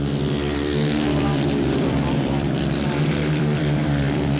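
Grasstrack solo racing motorcycles, 500cc single-cylinder methanol-burning engines, running hard round the track. A loud, steady engine note that wavers slightly in pitch as the riders broadside through the bends.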